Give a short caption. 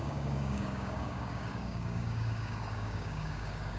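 Heavy diesel engines of a semi truck and a wheel loader working under load.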